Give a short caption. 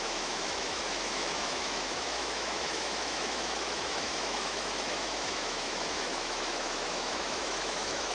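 Small mountain trout stream rushing over rocks and little cascades: a steady, even wash of water.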